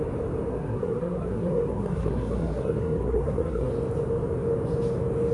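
Steady mechanical hum with a constant droning tone and a low rumble underneath, unchanging throughout.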